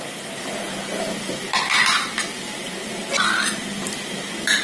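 A few faint clicks and taps of a metal spoon against a glass jar and a stainless-steel mixing bowl as sour cream is scooped out, in a quiet room.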